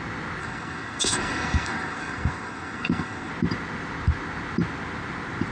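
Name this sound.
clicks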